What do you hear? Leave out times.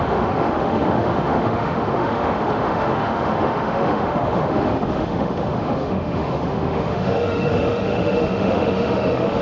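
Formula 1 tunnel-hull racing powerboat's outboard engine running at high speed, heard onboard over a loud rush of wind and water spray.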